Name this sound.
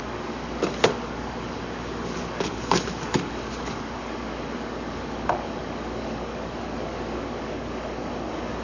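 knife handling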